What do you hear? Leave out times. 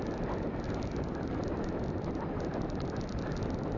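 Wind rushing over the microphone of a bicycle-mounted camera as the bike rides along at speed, mixed with tyre and road noise.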